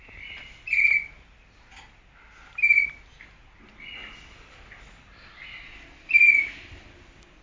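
Shrike calling: three loud, short, harsh calls spaced a couple of seconds apart, with fainter calls of the same kind in between.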